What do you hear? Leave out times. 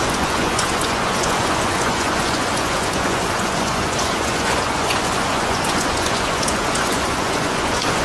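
Steady pouring rain, with scattered sharp ticks of single drops landing.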